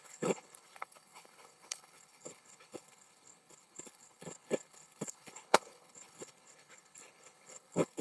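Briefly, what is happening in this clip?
Airedale Terrier panting.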